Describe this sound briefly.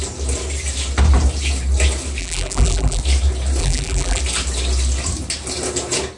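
Water from a kitchen tap running into a sink while hands work under it.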